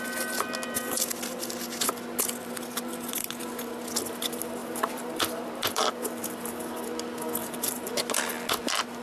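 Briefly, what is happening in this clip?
Irregular clicks, clinks and scrapes of small metal parts being handled on a steel workbench, over a steady low hum.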